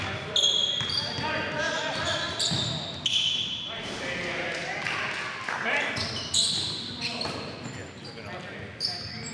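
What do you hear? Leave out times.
Basketball game on a hardwood gym floor: the ball bouncing as players dribble, many short high-pitched sneaker squeaks, and indistinct players' voices, all in a large gym.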